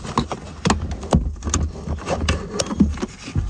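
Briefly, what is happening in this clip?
Razor blade slicing and scraping through the rubber insulation pad around a car's airbag controller, in irregular strokes with rustling and clicking from hands and wiring.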